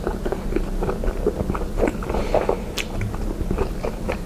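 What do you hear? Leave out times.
Close-miked chewing of soft cheese and spinach ravioli in tomato sauce: steady, irregular wet mouth sounds and soft clicks.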